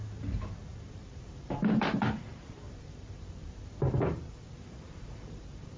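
Household knocks and clatter: a soft thump about half a second in, a short run of sharp clattering knocks around one and a half seconds in (the loudest), and another brief clatter about four seconds in. The knocks come from a door being shut and a wire kitchen basket being set down on a counter.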